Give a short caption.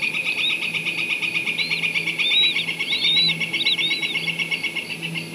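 Bald eaglets calling as they beg while being fed.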